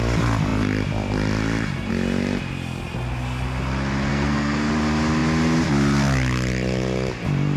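Suzuki RM-Z450 supermoto's single-cylinder four-stroke engine with an Akrapovic exhaust, accelerating hard through the gears. The engine note climbs and drops back at each upshift: several quick shifts, then a long steady pull, then another shift near the end.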